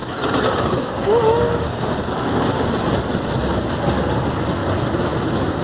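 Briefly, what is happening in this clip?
Steady rushing noise of a moving amusement-park ride picked up on a phone's microphone.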